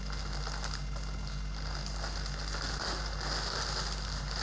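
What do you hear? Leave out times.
Clear plastic bag crinkling and rustling as it is pulled off a film projector.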